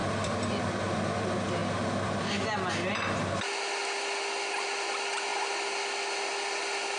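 Hot oil sizzling steadily in an iron karahi as handesh, Bengali jaggery fritters, deep-fry. About three and a half seconds in, the sound changes abruptly to a thinner hiss.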